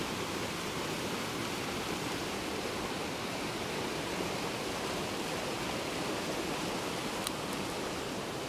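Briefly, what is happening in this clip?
Mountain creek pouring over boulders in a waterfall.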